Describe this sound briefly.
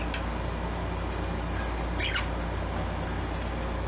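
Pet budgies chirping: scattered short, high chirps and squawks.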